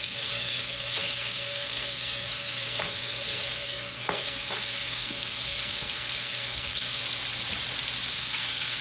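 Chopped raw bacon sizzling in hot vegetable oil in a frying pan, a steady crackling hiss. A sharp knock comes about four seconds in, with a few fainter clicks.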